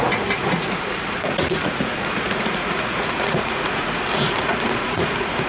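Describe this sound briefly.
Sharp plastic clicks and knocks as a countertop blender's jar is handled and its lid pressed down.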